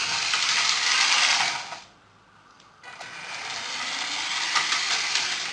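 LEGO 9V train motor running as the locomotive moves along the plastic track. It cuts out about two seconds in, starts again with a click a second later, and stops again near the end.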